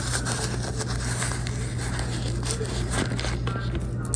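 Gift packaging rustling and crinkling as a small jewelry box and drawstring pouch are handled, with scattered faint light clicks.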